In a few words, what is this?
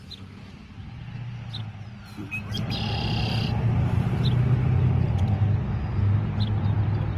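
red-winged blackbird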